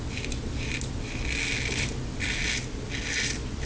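Stainless steel LASSCo BBS-1 safety razor with a Gillette Silver Blue blade rasping through stubble and lather, in a series of short, faint strokes.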